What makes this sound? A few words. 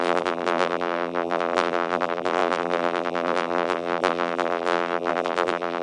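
fireworks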